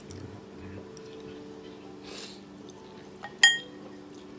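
A single sharp clink with a short ringing about three and a half seconds in, as chopsticks strike a ceramic bowl of noodles, over a steady low hum.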